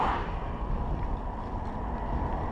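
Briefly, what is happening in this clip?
Wind buffeting the microphone of a chest-mounted GoPro on a moving bicycle, with motor vehicles passing on the road.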